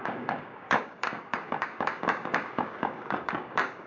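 Rapid, irregular gunshots, several a second, some cracks louder than others.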